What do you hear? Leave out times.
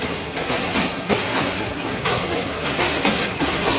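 Elevated subway train running past on its steel structure, its wheels clattering in irregular clicks over the rail joints above a steady rumble.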